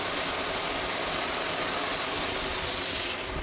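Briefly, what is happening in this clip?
Tomatoes and scrambled egg sizzling steadily in a wok as they are stir-fried.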